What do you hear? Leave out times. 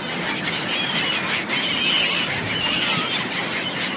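Riverside ambience: birds chirping and calling continually over the steady rush of river water.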